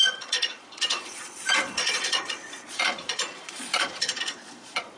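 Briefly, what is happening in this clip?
Irregular metal clinks and clanks of hand tools against a steel leaf spring pack and its U-bolts under a small pickup's rear axle, as the leaf spring is being refitted with a leaf moved to the top to lower the truck.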